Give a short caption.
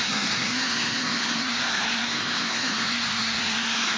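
Light Pro class Ford pulling tractor's engine at full throttle, hauling a weight-transfer sled down the track.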